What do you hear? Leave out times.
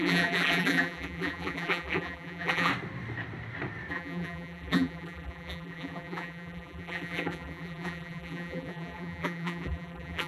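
Irregular clicks, knocks and rattles from a makeup trolley case being handled: its key in the lock, metal latches and hinged trays clicking and clattering, in bunches of quick taps with short pauses between.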